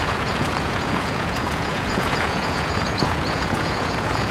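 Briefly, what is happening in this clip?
Footsteps on wet paving under a steady hiss of rain, with faint irregular ticks of drops and steps.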